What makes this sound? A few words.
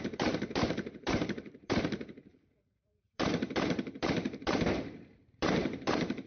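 rifle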